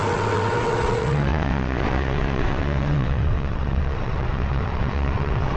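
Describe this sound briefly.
Vehicle engine running under way, with road noise. The engine's pitch climbs and levels off several times as it accelerates through the gears.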